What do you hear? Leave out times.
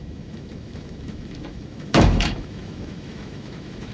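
Steady rain.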